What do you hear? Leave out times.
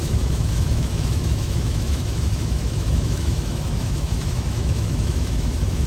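Road noise inside a car cabin on a wet highway in heavy rain: a steady low rumble with the hiss of tyres on the flooded road and rain on the car.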